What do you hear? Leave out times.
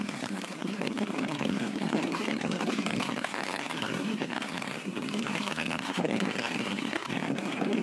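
Steady rain falling, a dense, even patter of drops that keeps up without a break.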